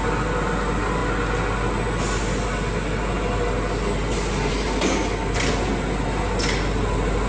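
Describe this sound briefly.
Musk-stick production-line machinery running: conveyor belts and motors give a steady drone with a few held tones.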